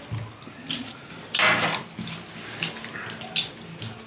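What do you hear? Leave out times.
Scattered small clicks and clinks of hands and a spoon on plates at a glass table while momos are eaten.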